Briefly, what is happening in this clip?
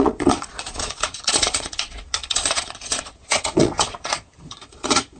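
Irregular light clicks and taps of small metal parts: series busbars and nuts being fitted onto the threaded terminal studs of a NESE 21700 battery module pack and turned down with a red-handled hand driver, with a couple of sharper knocks along the way.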